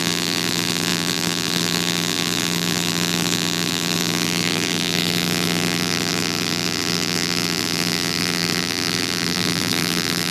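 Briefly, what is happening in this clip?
Small diesel water pump engine running steadily with an even knocking chug, over the rush of water gushing from its discharge pipe.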